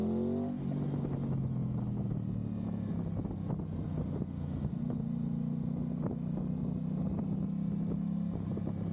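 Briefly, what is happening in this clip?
Aprilia RS660's parallel-twin engine through a Mivv Delta Race exhaust while riding.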